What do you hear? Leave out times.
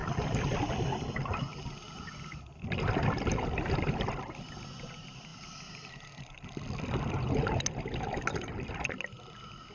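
Scuba diver breathing underwater through a regulator.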